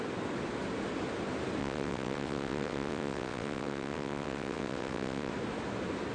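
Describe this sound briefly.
Heavy rain on a metal roof, a dense, steady patter heard from beneath the roof.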